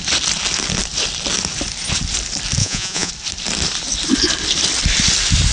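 Gloved hand rustling through grass, moss and forest litter and pulling a red aspen bolete out of the ground: irregular crackles and small snaps, with a few dull thumps near the end.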